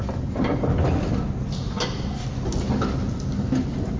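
Cub Cadet LTX1045 steel mower deck being turned over: a scraping rumble with dull knocks about a second in, then a few lighter metallic clicks and taps.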